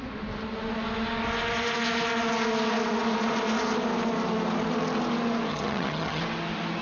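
Engines of a pack of NASCAR race vehicles running at speed along the straight, a loud steady drone. It swells about one and a half seconds in and drops in pitch near the end as the pack pulls away.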